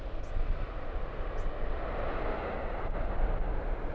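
Jet noise from an Airbus A321neo's CFM LEAP-1A turbofans as the airliner lands: a loud, steady rumbling roar that swells about halfway through.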